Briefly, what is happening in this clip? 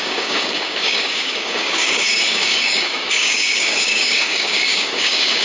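Freight train of Chiki flat wagons loaded with long steel rails rolling past behind an EF210 electric locomotive: steady rumble and clatter of wheels over the rail joints.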